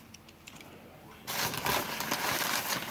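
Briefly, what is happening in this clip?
White packing paper being unwrapped and crumpled by hand.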